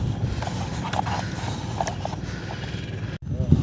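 Plastic toy backhoe loader's bucket pushed and scraping through damp sand, with scattered small knocks and crunches. The sound drops out for a moment about three and a half seconds in, then comes back louder.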